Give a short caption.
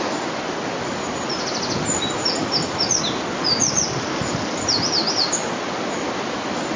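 Waterfall on the River Twiss rushing steadily.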